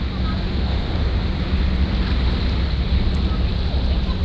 花瓶岩, Hsiao Liouciou Island - At the beach
At the beach, Sound of the waves, Tourists are dabble
Pingtung County, Taiwan, 1 November 2014